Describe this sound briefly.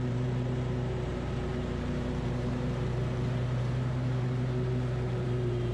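Hustler Super S stand-on mower's engine running steadily while mowing.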